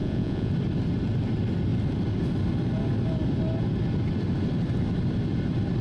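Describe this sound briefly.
Steady low rumble inside the cabin of a Boeing 777-300ER rolling on the ground, with its GE90 engines running.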